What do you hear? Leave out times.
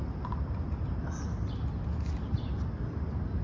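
Outdoor background.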